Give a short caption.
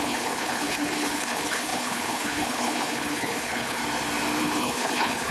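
Volvo EC210D crawler excavator's diesel engine running steadily under digging load, with the bucket crunching and snapping roots and brush in the soil.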